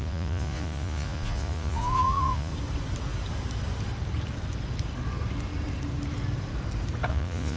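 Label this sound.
ambience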